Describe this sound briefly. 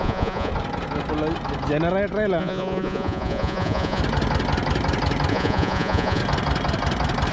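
Stationary diesel engine running steadily at an even idle, driving a sugarcane juice crusher through a large flywheel.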